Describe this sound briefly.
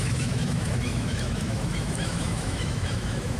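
Steady low rumbling outdoor background noise, with faint high chirps scattered through it.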